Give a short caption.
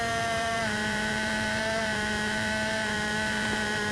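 Multiplex EasyStar's electric pusher motor (a Turnigy 2835 2700kv brushless) and propeller running in flight, a steady pitched whine.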